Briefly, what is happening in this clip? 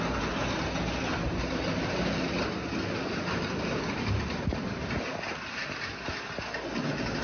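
Steady background rumble and hum.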